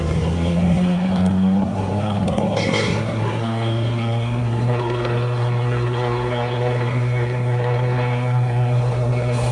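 Mitsubishi Fuso truck's diesel engine running through its dual twin-pipe exhaust: a loud, deep, steady drone, with a brief higher-pitched tone about two and a half seconds in.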